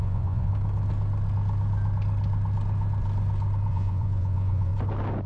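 Light single-engine plane's piston engine running steadily at low power, heard inside the cockpit as a deep, even drone. A brief louder sound rises over it near the end.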